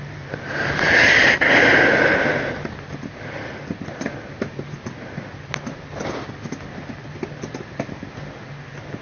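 A brief rustle about half a second in, then scattered light clicks of typing on a laptop keyboard, one click sharper than the rest near the middle.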